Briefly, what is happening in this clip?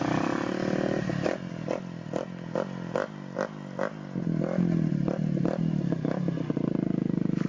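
Yamaha Exciter 135 LC motorcycle's single-cylinder four-stroke engine revving up and down, its pitch rising and falling repeatedly.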